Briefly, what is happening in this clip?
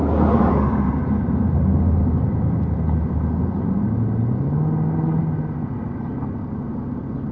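Street traffic under a steady low engine hum.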